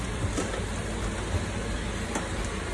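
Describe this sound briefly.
Steady mechanical whir with a low hum.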